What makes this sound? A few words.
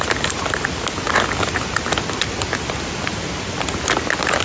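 rustling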